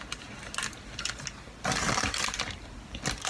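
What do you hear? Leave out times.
Small kitchen knife cutting cherry tomatoes, the blade clicking and tapping on the board in a scatter of light taps.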